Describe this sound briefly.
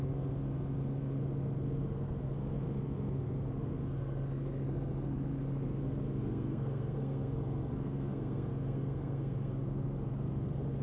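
Robinson R44 helicopter, its six-cylinder Lycoming piston engine and rotors running at a steady, even drone around lift-off.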